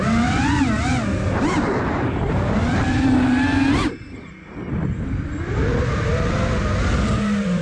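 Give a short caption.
The brushless motors and propellers of an iFlight Nazgul Evoque F5 5-inch FPV quadcopter whining, their pitch rising and falling with the throttle.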